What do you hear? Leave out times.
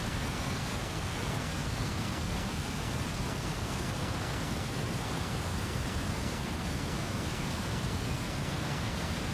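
Heavy rain pouring down in a steady, dense hiss, with a low rumble underneath and no breaks.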